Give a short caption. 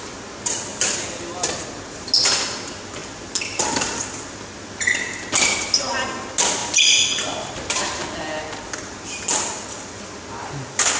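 Badminton rally.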